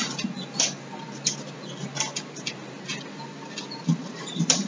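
A cloth wiping a whiteboard in quick strokes: faint, irregular rubs and light scuffs, with a slightly louder scuff near the end.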